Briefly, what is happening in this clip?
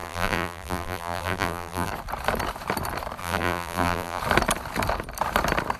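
Footsteps of a person walking through long grass: a run of irregular soft knocks and rustles.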